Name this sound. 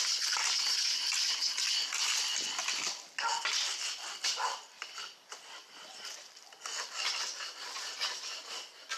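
shovel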